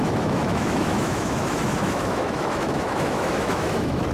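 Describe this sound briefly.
Steady rushing of wind over the microphone, mixed with a snow tube sliding fast over groomed snow on a ride down a tubing run.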